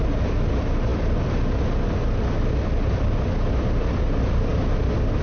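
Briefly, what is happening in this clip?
Boat engine running steadily, with water rushing along the hull, as the boat moves through the harbour.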